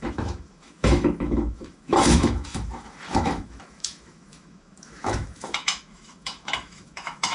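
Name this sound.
tool handling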